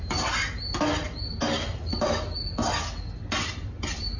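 A metal ladle scraping and knocking against a metal kadai, a little under two sharp clanks a second, as the gravy is scraped out of the pan into a pot of rice.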